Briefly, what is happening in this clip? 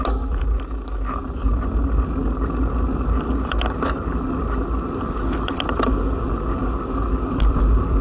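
Bicycle rolling on asphalt, heard through a bike-mounted camera: a steady hum of tyre and wind noise that grows gradually louder.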